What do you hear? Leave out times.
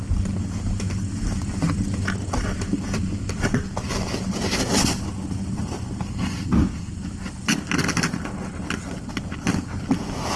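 Kittens moving and playing right up against the camera microphone: frequent soft clicks, taps and rustles over a steady low rumble.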